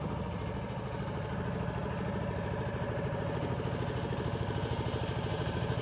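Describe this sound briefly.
The engine of a wooden river tour boat running steadily under way, heard from aboard.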